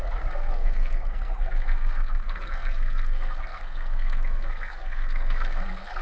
Atkočiškės, Lithuania, flooded
spring, flood. hydrophone in river and geophone on metallic structure above
28 February, 15:20